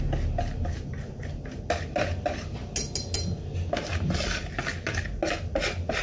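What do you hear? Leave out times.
Wire whisk scraping and clicking against a plastic mixing bowl as cake batter is scraped out into an aluminium rice-cooker pot.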